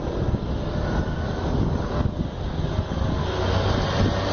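Honda Rebel CMX250 motorcycle engine approaching from a distance, its note rising out of the background and growing louder toward the end. Wind rumbles on the microphone throughout.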